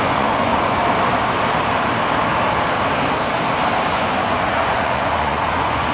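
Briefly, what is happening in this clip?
Diesel engine of a Lännen 8600C backhoe loader running steadily while the backhoe arm digs and lifts a bucket of soil.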